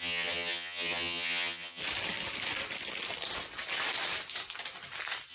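Plastic zip-top bags of diamond-painting drills crinkling and rustling as they are handled, in irregular bursts.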